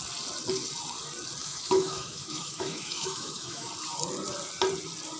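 Chicken pieces with cubed onion and capsicum sizzling in a frying pan while a spatula stirs them. A steady frying hiss, with a few short knocks and scrapes of the spatula against the pan.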